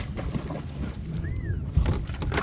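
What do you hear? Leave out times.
Handling noise on a bass boat's front deck: scattered light clicks and knocks.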